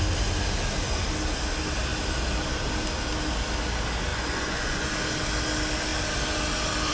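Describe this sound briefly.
Airport apron noise: steady whine and drone of parked aircraft and ground equipment running.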